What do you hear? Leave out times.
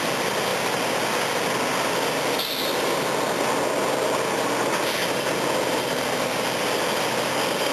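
Engine of a Plasser & Theurer track-maintenance machine running steadily.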